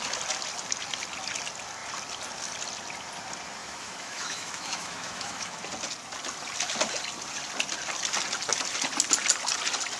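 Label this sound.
water splashing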